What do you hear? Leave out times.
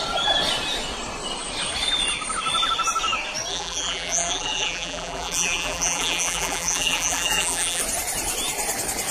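Outdoor ambience with songbirds chirping and calling over and over.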